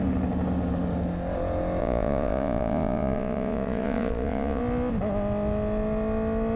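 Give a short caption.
Honda CB650R's inline-four engine pulling hard through the gears while riding.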